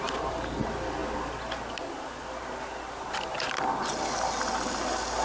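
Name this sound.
ambience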